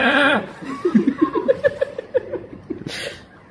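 A short, wavering bleat, then people laughing in quick short bursts.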